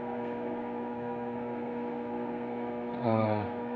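Steady electrical hum made of several held tones, with a short murmured voice sound from the man about three seconds in.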